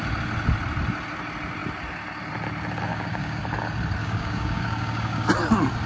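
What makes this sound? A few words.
diesel engine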